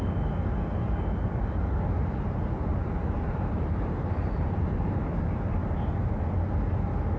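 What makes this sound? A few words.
rumble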